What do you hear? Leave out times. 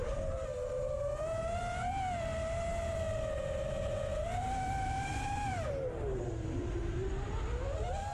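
FPV freestyle quadcopter's brushless motors and propellers whining, the pitch rising and falling continuously with the throttle, over a steady low rumble of wind on the onboard camera's microphone.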